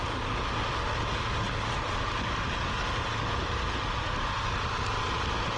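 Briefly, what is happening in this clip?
Adventure motorcycle's engine running steadily while riding a dirt track, under a constant noisy rush.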